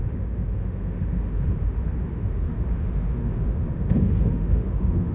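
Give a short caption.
Wind rushing and buffeting through an open car window as the car drives along, with road noise underneath.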